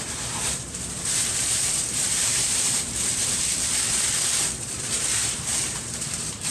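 Tissue paper rustling and crinkling as hands unwrap a small bottle from it, a continuous uneven rustle.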